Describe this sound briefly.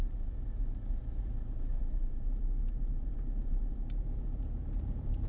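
Car being driven.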